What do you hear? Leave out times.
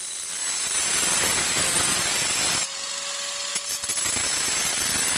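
Angle grinder with a diamond disc grinding the edge of a steel riding-mower blade to sharpen it: a harsh, even grinding noise.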